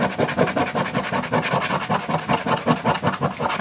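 A scratch-off lottery ticket's coating being scratched off in fast, steady, repeated strokes.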